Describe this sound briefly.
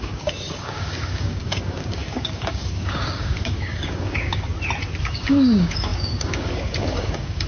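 Metal spoons clinking and scraping against ceramic soup bowls, light scattered clicks.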